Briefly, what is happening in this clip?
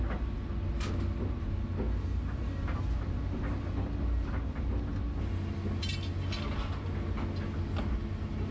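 Excavator's diesel engine running steadily under load, heard from inside the cab, as the boom and bucket work. Scattered clanks and rattles come as the bucket dumps soil and swings.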